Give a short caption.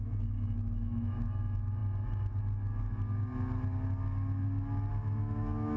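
Race car engine heard from inside the stripped, open cockpit at racing speed, its pitch climbing in long sweeps as it pulls through the gears.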